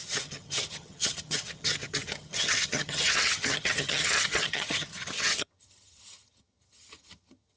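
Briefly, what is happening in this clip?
Hands pressing slime: a purple iceberg slime's dried crust crackles with dense, fast clicks.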